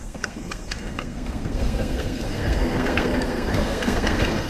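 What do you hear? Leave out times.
Mountain bike rolling down a dirt trail: tyre noise on dirt and wind buffeting the bike-mounted microphone, getting louder as the bike picks up speed.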